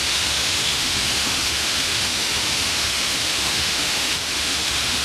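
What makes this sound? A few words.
rain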